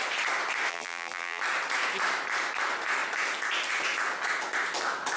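Audience applauding, many individual hand claps in a steady patter.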